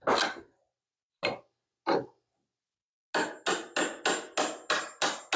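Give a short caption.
Hammer striking a wide putty knife to drive its blade under a glued-on carved wooden ornament and pry it off the cornice. A few separate knocks.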